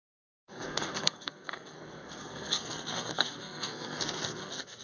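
Close-up handling noise: a crackling, rustling scrape with a few sharp clicks, starting suddenly about two-thirds of a second in.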